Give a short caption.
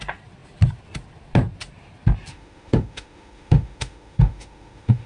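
Clear acrylic stamp block with a weave background stamp tapped onto an ink pad and pressed onto card, over and over: a string of short, sharp knocks, inking and stamping in turn to build up a textured background.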